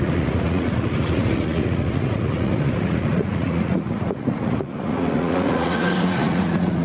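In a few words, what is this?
train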